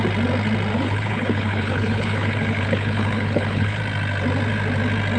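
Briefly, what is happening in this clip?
Komatsu PC30 mini excavator's diesel engine running steadily, with a few sharp knocks.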